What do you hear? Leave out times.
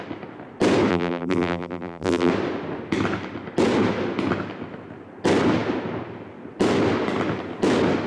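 Sky Dazzler EXTREME 25-shot firework cake firing its shots in a steady run.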